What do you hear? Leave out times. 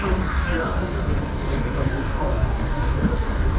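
Background sound of a narrow street walked through on foot.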